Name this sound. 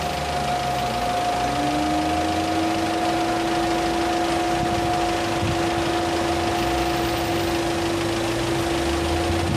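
motor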